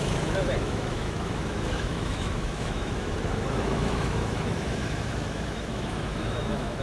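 Cars driving slowly past at close range, a steady engine and tyre rumble that slowly fades, with voices of people standing around the street in the background.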